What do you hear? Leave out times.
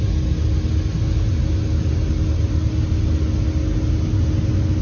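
Boeing 737-500 cabin noise during climb-out, heard from a seat beside the wing: a steady drone of the CFM56-3 turbofans and rushing air.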